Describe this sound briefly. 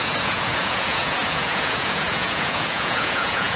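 Steady quiet outdoor ambience in woodland undergrowth.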